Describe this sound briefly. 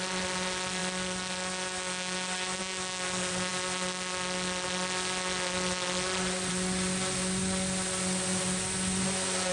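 TBS Discovery quadcopter hovering, its four DYS BE3608 630kv pancake-type brushless outrunner motors and propellers making a steady, many-toned buzz that wavers a little in pitch as the motor speeds adjust.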